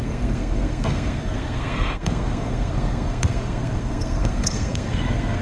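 Basketball bouncing on a hardwood gym floor: a few sharp bounces about a second apart, the one about halfway through the loudest. A brief high squeak comes near the end.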